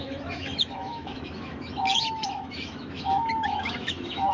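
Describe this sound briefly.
A flock of Fischer's and masked lovebirds chirping and chattering, with many sharp, shrill chirps scattered throughout.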